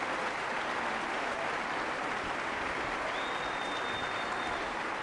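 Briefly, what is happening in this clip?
Concert audience applauding steadily in a large hall, with a few short high whistles over the clapping.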